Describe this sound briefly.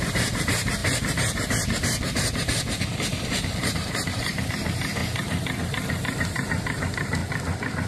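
Steam hissing loudly from the open cylinder drain cocks of a small single-cylinder reproduction mill steam engine as it starts, blowing condensed water out of the cylinder, with the engine's fast, even exhaust beat running through the hiss. The hiss comes on suddenly just as it begins.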